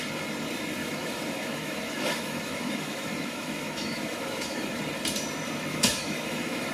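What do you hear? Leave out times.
Gas forge burner running with a loud, steady rushing noise.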